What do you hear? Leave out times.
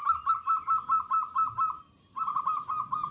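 Local zebra dove (perkutut) cooing, a bird kept for its big voice.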